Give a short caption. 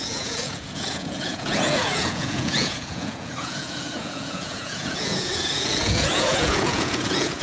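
Traxxas X-Maxx RC monster truck's brushless electric drive whining, its pitch sweeping up and down again and again with bursts of throttle, over the noise of the tyres tearing across dry grass and dirt.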